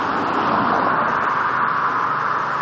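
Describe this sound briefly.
Outdoor street ambience of steady road traffic.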